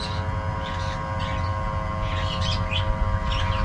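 Small 12 V electric gear motor of an automatic chicken-coop door running with a steady hum as it winds the door down. Small birds chirp repeatedly over it.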